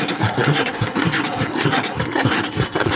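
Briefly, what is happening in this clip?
Old stationary diesel engine running steadily, with a fast, even beat.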